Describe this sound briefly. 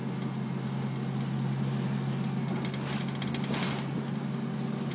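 Fire truck engine running steadily while driving, heard from inside the cab, with a few sharp clicks.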